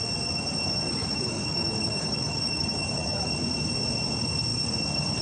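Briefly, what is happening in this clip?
Cicadas droning at a steady high pitch over a low, steady rumble.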